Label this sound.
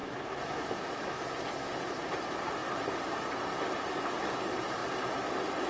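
ocean waves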